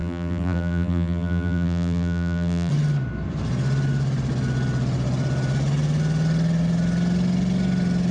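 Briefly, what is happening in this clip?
Tracked excavator's diesel engine running.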